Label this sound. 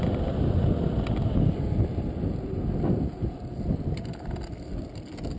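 bicycle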